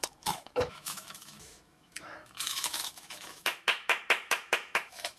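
Crisp flour-battered fried chicken crust crackling: a few sharp cracks, a short rustle, then a quick run of sharp cracks about five a second near the end.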